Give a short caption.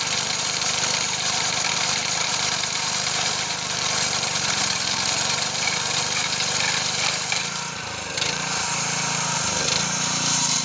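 Petrol-engine abrasive rail cutter running steadily as its cut-off disc grinds through a steel rail, a hiss of grinding over the small engine's sound.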